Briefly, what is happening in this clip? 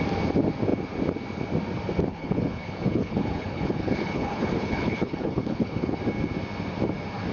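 Jet airliner engines running on the airport apron: a steady high whine over a broad rumble.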